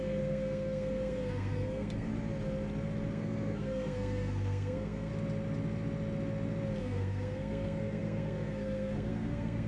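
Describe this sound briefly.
New Holland backhoe's diesel engine running under working load, with a steady high whine over a low rumble.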